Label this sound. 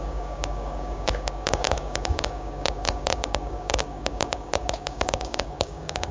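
clicks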